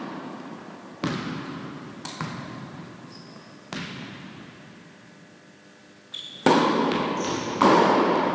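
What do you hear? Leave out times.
Tennis rally.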